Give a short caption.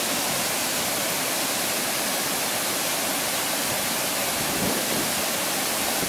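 River water rushing over rapids and a small rocky fall: a steady, dense hiss of flowing water.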